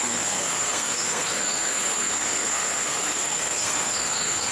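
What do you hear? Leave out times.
Steady high-pitched drone of forest insects.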